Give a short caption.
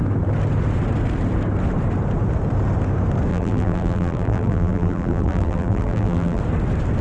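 Heavy wind noise on the microphone at highway speed, over the low, steady drone of a Harley-Davidson Dyna Street Bob's V-twin engine cruising.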